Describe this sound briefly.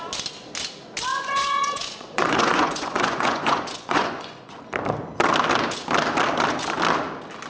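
Step team stepping in unison.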